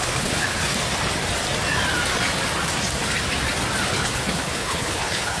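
A steady hiss of outdoor noise with a few faint clicks.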